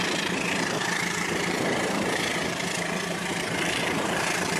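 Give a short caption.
Toy trains' small electric motors whirring with their wheels rattling over plastic track as they pass close by, a steady mechanical clatter.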